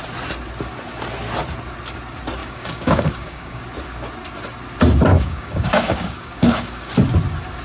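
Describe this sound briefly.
Unboxing noise: a cardboard box and molded pulp packing being handled, with several heavy thumps as the heater is pulled out and set on the bench.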